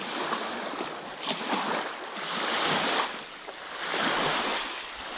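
Small wind-driven waves lapping and washing onto a sandy lake shore, swelling and ebbing every second or two.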